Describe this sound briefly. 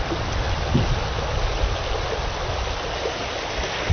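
Shallow stream running over a stony bed, a steady rush of water.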